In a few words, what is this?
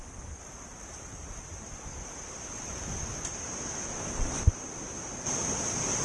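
waves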